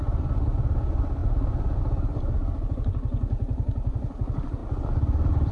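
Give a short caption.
Yamaha MT-15's 155 cc single-cylinder engine pulling the bike uphill on a rough path.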